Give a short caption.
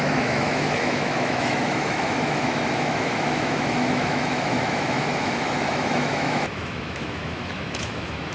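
Steady mechanical rumble with a low, even hum, like a running engine or large machine, over a wash of outdoor noise.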